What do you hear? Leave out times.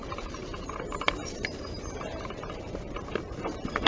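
Footsteps going down steps and onto grass.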